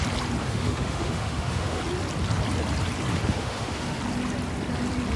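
Small waves lapping steadily on a sandy river shore, with a low rumble of wind on the microphone.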